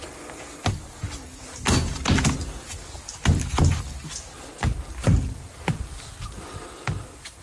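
Footsteps climbing wooden plank stairs: about ten loud, irregular thumps, some coming in quick pairs.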